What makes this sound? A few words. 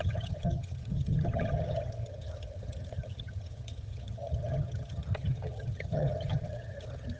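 underwater water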